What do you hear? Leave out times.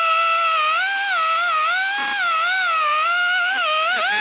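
Chainsaw engine running at high speed under load as it rips a maple log in an Alaskan chainsaw mill, its pitch wavering up and down and dipping briefly as the saw bogs in the cut and recovers. A single sharp click a little after the midpoint.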